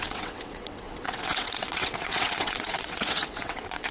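Clear plastic bag crinkling and rustling as it is handled, in irregular crackles that are busiest through the middle.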